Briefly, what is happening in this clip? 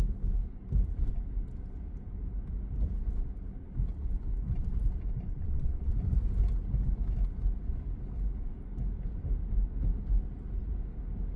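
Vehicle driving along the road: a steady low rumble of engine and road noise.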